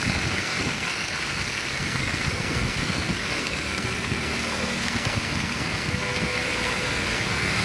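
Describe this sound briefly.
Heavy rain falling on a wet city street, a steady hiss, with the engines of passing three-wheeled auto-rickshaws and other traffic running underneath.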